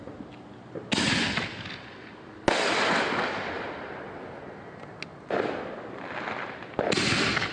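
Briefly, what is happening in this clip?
Aerial shells from a six-shot canister firework bursting overhead.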